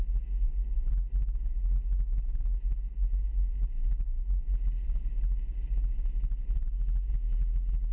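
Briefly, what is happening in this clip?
Steady low rumble of a vehicle driving slowly, picked up by a camera mounted outside on its roof.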